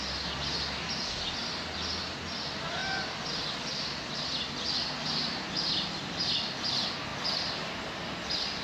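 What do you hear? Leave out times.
Cicada calling from the trees.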